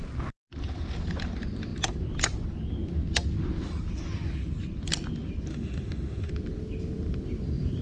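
Steady low outdoor rumble of a body-worn camera on the move, broken by a brief dropout about half a second in. Four sharp clicks are spread over the next few seconds.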